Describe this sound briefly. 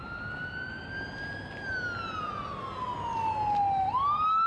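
Ambulance siren wailing.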